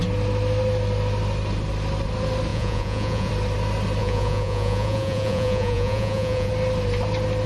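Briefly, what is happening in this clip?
JCB 3DX backhoe loader's diesel engine running steadily under hydraulic working load, heard from inside the cab as the backhoe arm is worked, with a steady whine over the low engine rumble.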